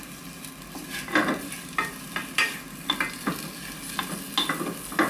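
Wooden spatula stirring sliced onions in a stainless steel saucepan: irregular scrapes and knocks against the pot over a faint sizzle as the onions sweat in butter.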